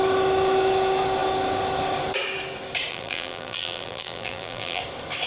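Hydraulic lab press: a steady humming tone stops with one sharp click a little over two seconds in, followed by a run of light metallic clicks and knocks.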